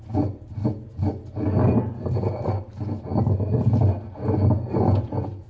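Stone roller of an ammikkallu grinding stone rolled and rubbed over the stone slab, crushing bird's eye chillies and shallots, in a steady series of rough grinding strokes.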